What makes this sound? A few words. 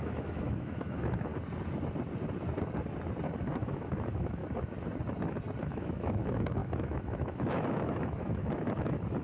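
wind noise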